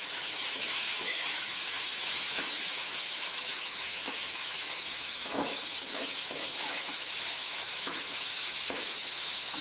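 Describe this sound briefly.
Shredded vegetables (cabbage, carrot, capsicum, onion) sizzling steadily in hot oil in a metal kadai as they are stir-fried.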